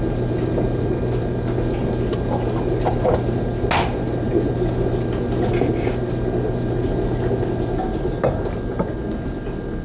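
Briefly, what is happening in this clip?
Room tone with a steady low hum, broken by a few sharp clicks.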